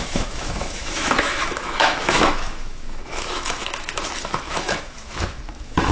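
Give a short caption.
Plastic shrink wrap and foil trading-card pack wrappers crinkling and tearing as a sealed box and its packs are ripped open, in irregular bursts.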